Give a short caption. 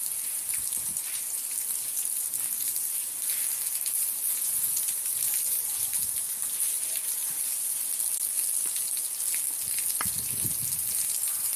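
Steady rainfall, an even hiss of drops on wet ground.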